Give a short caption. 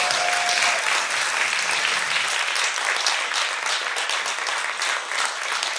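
Theatre audience applauding steadily after a spoken-word performance.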